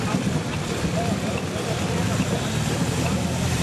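Police motorcycle engines running at walking pace in a slow escort, a steady low rumble mixed with street noise and voices.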